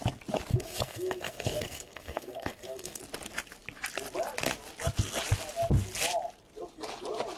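Plastic shrink-wrap being torn and crinkled off a cardboard trading-card box, with crisp cardboard clicks and taps as the box is handled and opened. Two louder knocks come about four and a half and five and a half seconds in.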